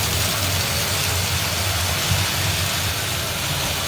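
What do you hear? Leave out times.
Vintage Märklin H0 BR 23 model steam locomotive (3005, from 1956) running on Märklin metal track with a train of coaches: a steady electric motor hum with wheel and rail rattle and a few sharp clicks.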